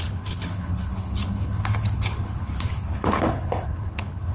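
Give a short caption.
Plastic divider panels being slid and pressed into the slots of a plastic tackle box compartment: scattered light plastic clicks and scrapes.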